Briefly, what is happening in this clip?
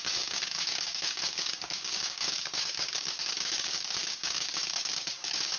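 Consumer ground fountain firework burning: a continuous hiss of spraying sparks, thick with dense crackling pops.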